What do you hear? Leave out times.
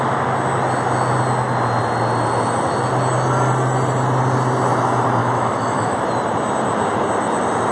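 Brushless electric motor (BlueWonder 1300Kv) spinning a GWS 8060 propeller on a small foamboard RC plane in flight: a steady buzzing drone with a thin high whine that shifts up and down in pitch as the throttle changes.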